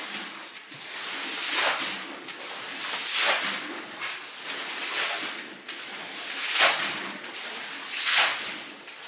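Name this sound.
carpet washing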